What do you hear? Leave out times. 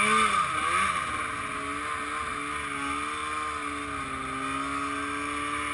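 2007 Arctic Cat Firecat F6 snowmobile's 600cc two-stroke twin running at a steady throttle while ploughing through deep powder.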